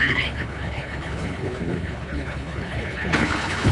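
A vehicle engine running with a steady low hum under hushed, murmured voices. About three seconds in, a broader hissing noise comes in, as if the vehicle starts to move.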